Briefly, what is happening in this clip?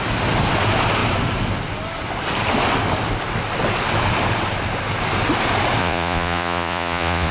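Small sea waves lapping and washing up on a sandy beach.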